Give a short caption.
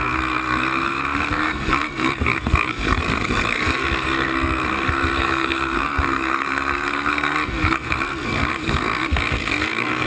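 Suzuki LTR 450 race quad's single-cylinder four-stroke engine revving up and down under hard riding on a dirt flat track, heard from the machine with wind on the microphone.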